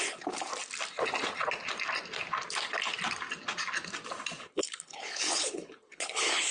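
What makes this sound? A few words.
eating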